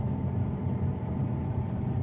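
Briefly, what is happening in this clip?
Combine harvester running while it cuts soybeans, heard from inside the cab.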